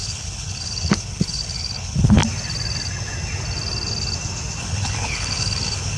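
Insects chirping in short, high, rapid trills repeated about once a second over a steady high drone. Two sharp clicks come a little after half a second in, and a louder thump about two seconds in.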